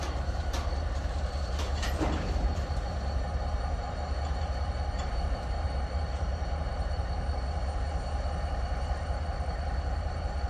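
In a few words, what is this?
freight train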